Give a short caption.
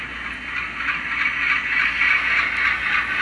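Atlas C424 model diesel locomotive's factory LokSound decoder playing the sound of a 12-cylinder Alco 251 prime mover through the model's small onboard speaker, with a fast, even chugging beat, as the model runs along the track.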